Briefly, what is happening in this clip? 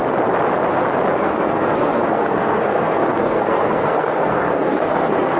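Steady rush of wind over the onboard camera's microphone of an RC model plane in flight.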